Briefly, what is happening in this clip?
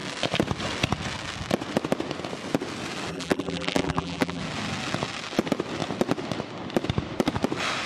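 Fireworks display, with aerial shells bursting in a dense, near-continuous run of bangs and crackles.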